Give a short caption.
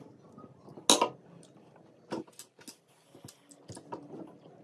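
Small parts and a screwdriver being handled on a hard tabletop: faint scattered taps and clicks.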